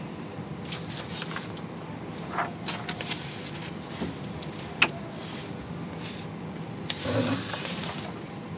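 A quiet lull: faint room tone with scattered small clicks and short rustles, a sharper click about four and a half seconds in, and a brief breathy rustle about six and a half seconds in.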